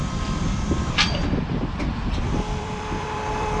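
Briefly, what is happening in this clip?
Six-wheel Nissan Navara recovery truck's diesel engine running at idle.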